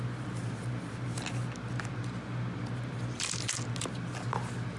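Hands opening a SUVA Beauty cardboard eyeshadow palette: a few faint taps, then a cluster of sharp clicks and snaps about three and a half seconds in as the lid comes open, and one more click about a second later.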